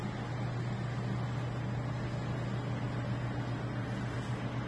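A large tanker's engine giving a steady, low droning hum as the ship passes, with an even rumble beneath it.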